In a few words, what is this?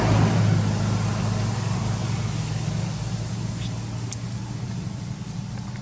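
motor vehicle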